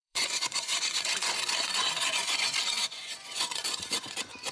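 Split bamboo being rubbed and scraped by hand as slats are lashed together with green bamboo strips: a dense run of rapid scratchy strokes. It starts suddenly and is loudest for the first few seconds, then quieter.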